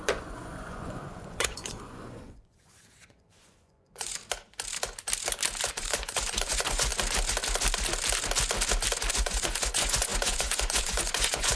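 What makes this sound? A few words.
stapler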